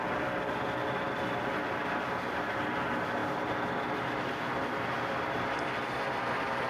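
A steady, low engine hum that holds level throughout, with no sudden sounds.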